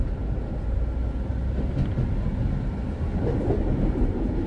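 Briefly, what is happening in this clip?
Konstal 105Na tram running along the track, heard from the driver's cab.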